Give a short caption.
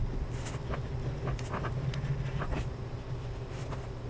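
Fine black steel nib of a copper ēnsso XS pocket fountain pen writing on paper: faint, irregular scratches and light taps of the pen strokes, over a low steady hum.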